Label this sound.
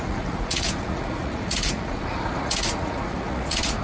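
ticking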